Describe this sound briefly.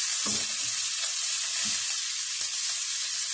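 Diced onions dropped into hot bacon fat in a frying pan, sizzling. A utensil stirs and knocks against the pan now and then.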